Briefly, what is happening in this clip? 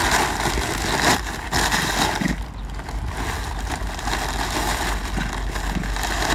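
Plastic bag and newspaper wrapping crinkling and rustling as a durian is unwrapped by hand.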